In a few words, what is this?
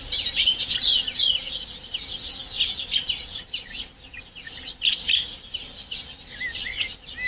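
birds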